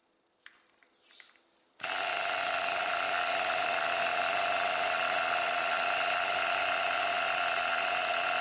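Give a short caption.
Small nitro glow engine of a Tamiya TGX 1/8 RC car running at a steady high whine.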